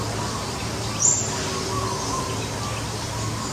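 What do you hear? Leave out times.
Outdoor ambience of birds calling and chirping.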